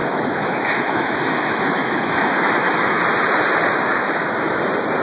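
Ocean surf washing through the shallows: a steady rush of breaking waves and foam.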